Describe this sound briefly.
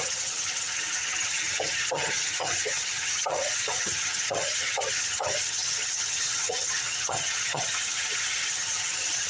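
Diced chicken breast sizzling steadily in oil in a square nonstick skillet, while a wooden spoon stirs it, scraping and knocking against the pan many times.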